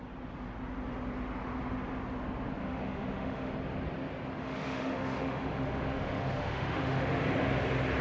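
Jet airliner engine noise swelling steadily as the aircraft approaches: a broad rumble with a steady low hum under it, growing louder throughout.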